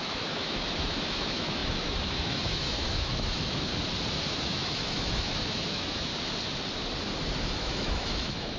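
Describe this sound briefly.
Whitewater river from a kayaker's helmet camera. First the quieter rush of moving water with a few light knocks.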